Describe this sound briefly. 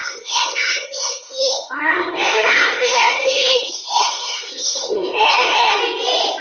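Children's voices reciting phrases aloud, without a break.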